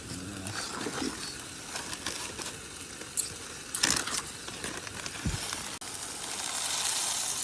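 A spoon stirring and scraping thick mashed potato in a metal camp pot, with scattered clicks of the spoon against the pot. Near the end a steady hiss swells up.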